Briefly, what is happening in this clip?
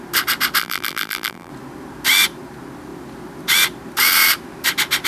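Video camera's autofocus lens motor hunting without locking focus.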